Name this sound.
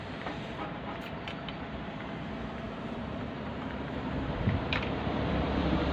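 background noise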